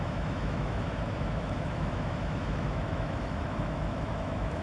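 Steady low vehicle rumble, unbroken and even in level.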